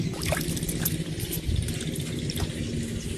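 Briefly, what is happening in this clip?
Fish head and garlic cloves going into a pot of water with small splashes and clicks of a metal spoon, over a steady low rumble.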